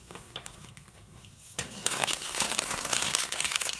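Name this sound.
plastic bag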